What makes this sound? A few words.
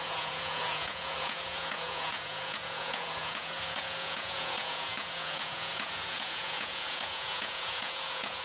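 hammer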